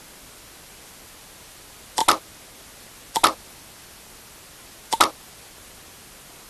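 Three sharp computer mouse clicks, each a quick double tick, spaced irregularly about a second or two apart, over a faint steady hiss.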